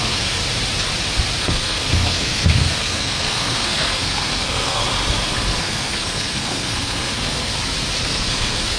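Steady rain falling during a thunderstorm, an even hiss. A couple of brief low thumps come about two and two and a half seconds in.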